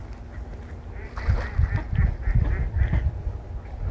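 Waterfowl calling: a run of about six short, faint calls, roughly three a second, starting about a second in and stopping shortly before the end.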